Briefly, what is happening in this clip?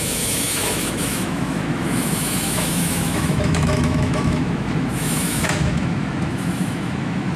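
Sharp metallic clicks and clunks of a train restroom's door handle and lock being worked, a handful of separate knocks.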